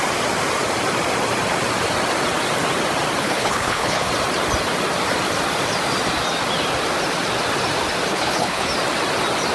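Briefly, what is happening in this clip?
Steady rushing noise of river water flowing through the gorge below.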